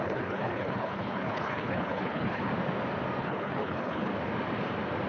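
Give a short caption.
Steady, distant drone of GE ES44AC diesel locomotives working at the head of a loaded coal train.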